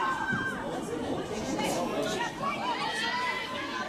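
Several voices shouting and calling out over one another during live play, high-pitched calls standing out from a general chatter, with no clear words.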